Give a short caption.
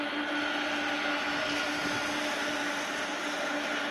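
Pratt & Whitney PW4000-series turbofans of a Boeing 747 freighter running as it taxis: a steady, growling midrange "vooon" with several steady whining tones over the roar.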